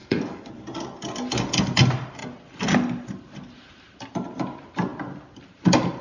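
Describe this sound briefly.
Irregular metal clanks, clicks and scrapes as the Model A shift-tower spring, about 50 pounds of load, is compressed in a homemade steel pipe tool and the shift lever is worked into the cast-iron tower casting held in a vise. A few knocks ring briefly.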